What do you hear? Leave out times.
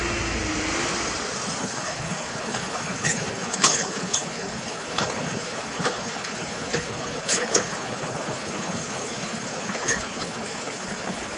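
Diesel engines of an excavator and dump trucks running steadily, with scattered sharp metal clanks and knocks.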